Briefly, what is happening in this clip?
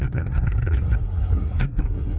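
Wind rumbling steadily on a bike-mounted GoPro's microphone while riding a road bike at speed, with a few brief clicks.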